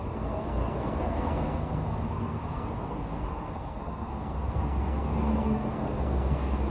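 Steady low rumble of road traffic, swelling a little in the second half.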